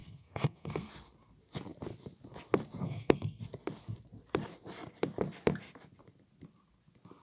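Handling noise: an irregular run of knocks, bumps and clicks as the phone and plush toy are moved about, thinning out after about six seconds.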